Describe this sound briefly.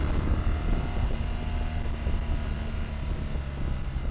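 Onboard sound of a motorcycle on the move: the engine note climbs and falls as the rider opens and closes the throttle.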